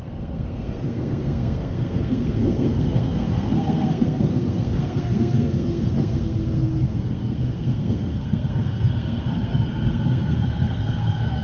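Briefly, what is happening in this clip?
Electric commuter train on the Keio Sagamihara Line running through the station.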